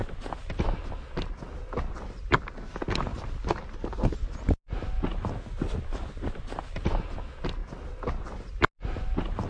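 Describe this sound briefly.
Hiker's footsteps walking steadily up a mountain trail.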